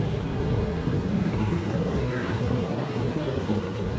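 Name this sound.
ocean waves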